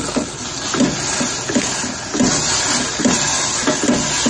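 A spatula tapping and scraping on the flat top of an electric griddle while an egg omelette is rolled over: irregular short clicks, roughly one or two a second.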